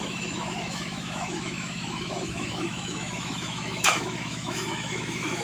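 Steady drone of an engine running, with sand-and-water slurry splashing as it pours from a pump pipe into a dumper truck's bed. One sharp knock about three and a half seconds in.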